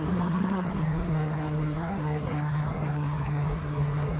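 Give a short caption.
Interior engine and road noise of a 1957 GMC transit bus under way: a steady low engine hum over road rumble.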